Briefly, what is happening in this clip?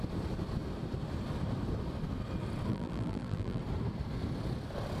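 Steady low rumble of riding a motorbike through city streets: engine, tyre noise and wind on the microphone.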